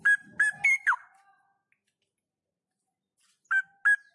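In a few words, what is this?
bulbul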